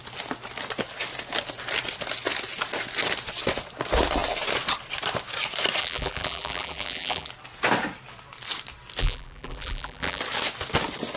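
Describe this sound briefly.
Foil trading-card pack wrappers and a cardboard blaster box being handled and torn open: irregular crinkling and tearing, with a few dull knocks as packs are set down.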